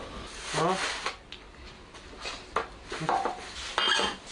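Cleaver and utensils clinking and scraping against metal bowls and a tray as meat is cut up and portioned, with a few separate clinks later on.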